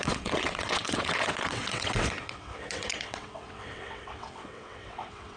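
Plastic fish shipping bags crinkling and crackling as they are handled in the box, dense for about three seconds, then a few light clicks.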